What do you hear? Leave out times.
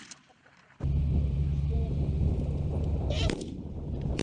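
Shotgun shots at incoming pigeons.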